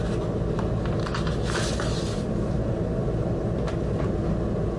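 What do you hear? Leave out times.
A steady low machine hum.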